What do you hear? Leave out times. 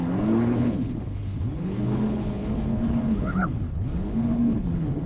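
Jet ski engine throttling up hard from near a standstill.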